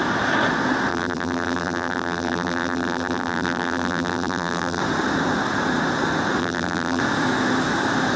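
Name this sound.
engine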